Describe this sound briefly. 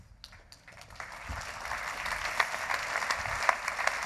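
Audience applause.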